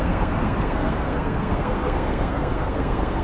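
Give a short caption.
Steady city street traffic noise, an even wash of passing vehicles with no single event standing out.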